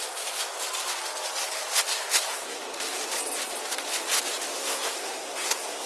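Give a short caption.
Plastic tarp crinkling and rustling as it is pulled down and folded on leaf litter.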